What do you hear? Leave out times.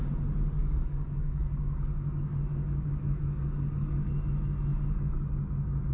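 Cabin sound of a 1999 BMW 316i E46 under way: its four-cylinder petrol engine runs steadily with road rumble, broken by a few short knocks.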